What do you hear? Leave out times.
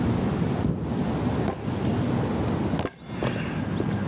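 Steady wind noise.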